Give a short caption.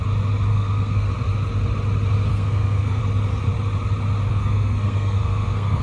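John Deere harvest machinery engine running at a steady low drone, unchanging throughout, over a soft even rush of field noise.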